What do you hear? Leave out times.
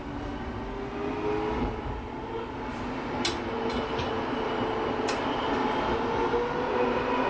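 City street traffic.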